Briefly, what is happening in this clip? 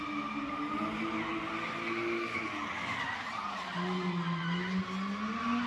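Drift cars sliding through the turns, their engines rising and falling in revs over steady tire squeal.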